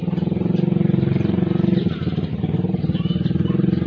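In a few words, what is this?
engine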